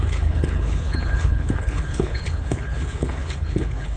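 Footsteps on a concrete walkway, about two steps a second, over a steady low rumble.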